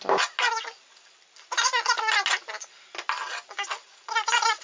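A spoon clinks against the metal inner pot of a multicooker, and grated carrot is scraped off a wooden cutting board into the pot. High, wavering voice-like sounds come about two seconds in and again near the end.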